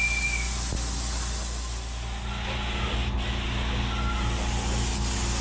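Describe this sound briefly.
Steady hiss of a compressed-air paint spray gun over a low steady hum.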